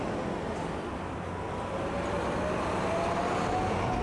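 A large motor vehicle passing close by, a heavy rumble with a motor whine that rises slowly in pitch as it speeds up.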